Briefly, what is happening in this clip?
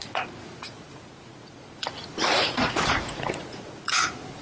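Small metal parts and a hand tool handled on a workbench.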